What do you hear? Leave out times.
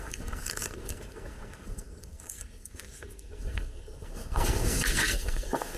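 Footsteps crunching on a gravel lane, irregular and close.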